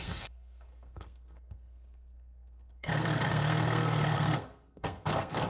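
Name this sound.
cordless drill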